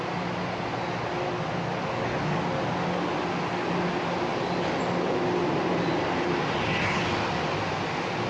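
Long Island Rail Road M3 electric multiple-unit train running past along the platform, a steady rumble of the cars on the rails that swells a little around the middle.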